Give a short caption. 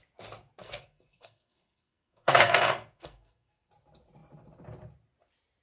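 A plastic rotary tumbler drum being handled as its screw lid is worked open.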